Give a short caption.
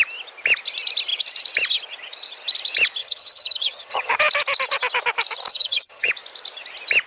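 Whistling duck lure call.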